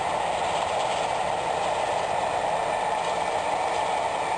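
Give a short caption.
The three-cylinder LNER Peppercorn A1 Pacific steam locomotive Tornado and its train of coaches passing by.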